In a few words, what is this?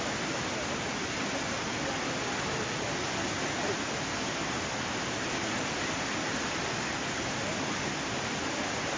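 river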